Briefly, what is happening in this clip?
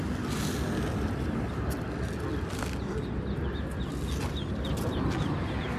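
Bird-market ambience: caged pigeons and poultry calling.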